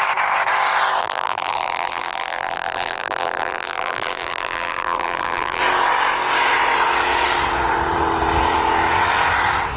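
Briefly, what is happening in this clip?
Swapped V8 engines of off-road 4x4s running hard at high revs under load, the pitch held fairly steady.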